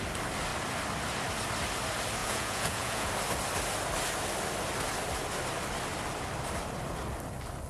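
Matchstick sculpture with lighters and sparklers inside flaring up: a loud, steady rush of flame that starts suddenly and dies down near the end.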